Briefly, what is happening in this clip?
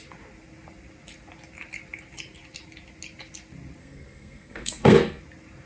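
A toddler eating at the table: small scattered clicks of chewing and a fork against a ceramic bowl.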